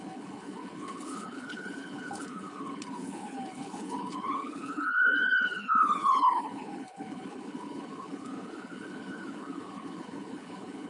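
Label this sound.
siren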